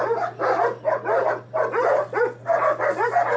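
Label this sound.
dog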